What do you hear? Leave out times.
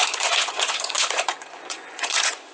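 Clear plastic bag around plastic model kit sprues crinkling as it is handled, in several bursts: a few short rustles.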